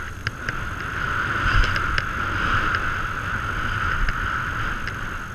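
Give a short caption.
Skis hissing and scraping over snow on a steady downhill run, with a low wind rumble on the microphone.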